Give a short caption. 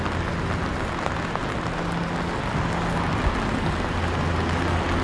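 Traffic on a wet city street: a steady hiss of car tyres on wet asphalt, with engine hum underneath.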